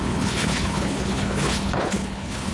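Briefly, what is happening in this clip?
A large knife slicing through skipjack tuna.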